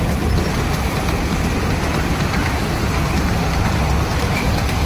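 Ride-on miniature railway train running along the track, heard from aboard the carriage: a steady low rumble from the wheels with a few faint clicks.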